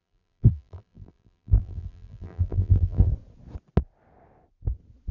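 Irregular low thumps and rubbing from a phone being handled close to its microphone, with a few sharp knocks, likely the toy car wash pieces being bumped.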